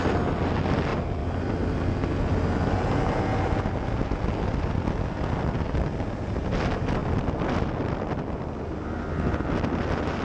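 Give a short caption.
2015 Yamaha YZF-R1's crossplane inline-four engine running under way, its pitch rising and falling with the throttle, with heavy wind rush on the microphone.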